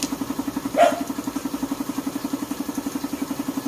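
A small engine or machine running steadily, a rhythmic pulsing of about twelve beats a second, with one short sharp sound about a second in.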